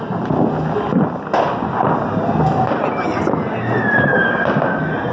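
Distant fireworks and gunshots going off: about nine sharp bangs at uneven intervals, with a long falling whistle through the middle.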